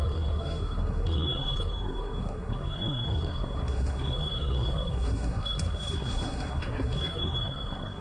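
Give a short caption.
Wooden boards knocking and clattering as they are set down onto a wooden bed frame in the back of a Renault Kangoo.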